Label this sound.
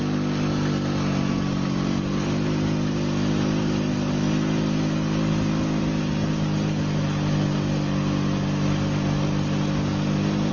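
snowmobile engine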